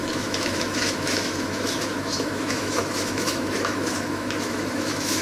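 A paper flour bag being picked up and handled, with light crinkling and small ticks scattered throughout, over a steady background hum.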